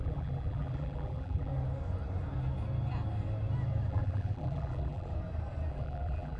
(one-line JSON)
{"title": "molo Audace, Trieste, Italy - weekend ambience, competing electroacoustics", "date": "2013-09-08 01:00:00", "description": "weekend ambience at Molo Audace, Trieste. two soundsystems, Tango and Techno, competing.\n(SD702, AT BP4025)", "latitude": "45.65", "longitude": "13.77", "altitude": "14", "timezone": "Europe/Rome"}